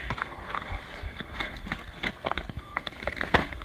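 Footsteps crunching on crusty snow, an irregular run of small crackling clicks, with one sharper click about three and a half seconds in.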